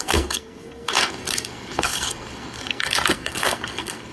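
Red plastic tub of gochujang being handled and opened: a string of sharp plastic clicks and crinkles in short clusters, with a plastic measuring spoon knocking against the tub.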